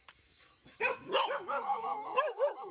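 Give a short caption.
Dogs barking in bursts.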